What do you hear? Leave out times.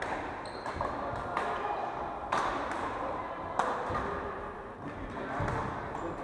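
Badminton rackets hitting shuttlecocks on several courts: sharp hits at irregular intervals, over a background of indistinct voices.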